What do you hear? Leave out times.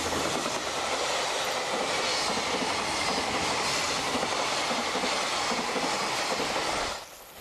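A container freight train, hauled by an electric locomotive, passing at speed: a loud running roar with wheels clattering on the rails.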